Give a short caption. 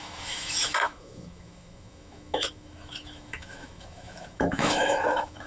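Cardboard smartwatch box handled by hand as the sleeve is slid off and the inner tray set down: a few short scrapes and taps.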